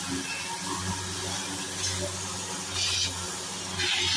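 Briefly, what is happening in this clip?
Orbital sander running steadily while it smooths body filler on a car's rear quarter panel.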